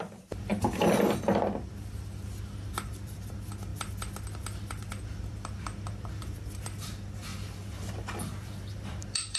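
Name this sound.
clay pots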